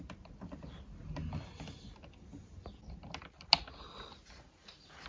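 Light, scattered clicks and taps of multimeter probes and wires being handled at lever-type wire connectors, with one sharper click a little past the middle. The wiring is being probed for a connection that isn't making proper contact.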